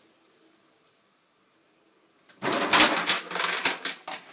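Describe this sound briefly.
A home-made chain-reaction contraption going off.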